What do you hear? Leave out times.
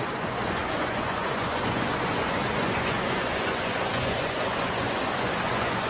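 Toy electric trains running on metal track, with a steady rattling run of wheels and motors as a red streamlined toy train passes close by.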